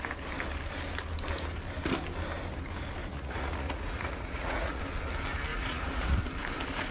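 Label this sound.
wind noise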